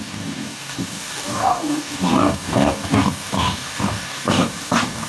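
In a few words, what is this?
lion cub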